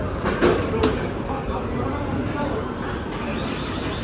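Busy produce-warehouse ambience: a steady low rumble with background voices, and two sharp knocks about half a second and a second in.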